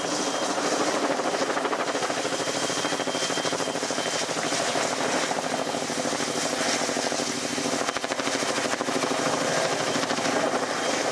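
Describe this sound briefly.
Helicopter hovering close overhead under load, lifting a log with a root wad on a long line; its rotor and engine noise is loud and steady.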